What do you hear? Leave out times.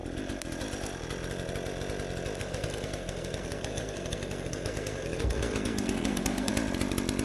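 Cheap Chinese-made two-stroke petrol chainsaw cutting into wood, starting suddenly and running loud and rough under load.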